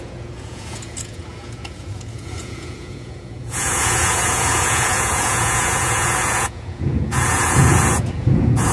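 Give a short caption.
Airbrush spraying paint in hissing bursts.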